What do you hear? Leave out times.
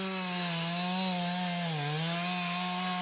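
Stihl chainsaw running at high revs while cutting wood, its pitch dipping sharply and recovering again and again as the chain bogs under load in the cut.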